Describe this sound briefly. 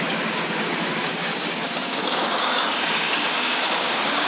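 Deutz 620-series V12 diesel engine running steadily and loudly.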